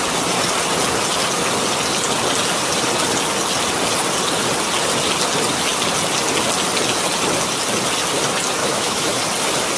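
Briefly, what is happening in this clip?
Steady rain with a fine patter of drops.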